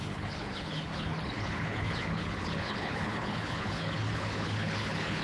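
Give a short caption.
Outdoor urban ambience: birds chirping among steady background noise.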